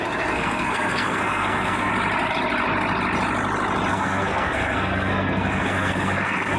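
Mahindra Arjun 605 Novo tractor's diesel engine running steadily under its loader, a deep even hum that grows a little stronger about five seconds in.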